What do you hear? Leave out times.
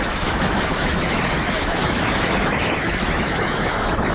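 Steady, loud rush of wind and sea water out on open water, with wind buffeting the microphone.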